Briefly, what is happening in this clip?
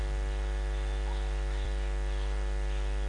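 Steady electrical mains hum with many evenly spaced overtones, and a faint high whine above it.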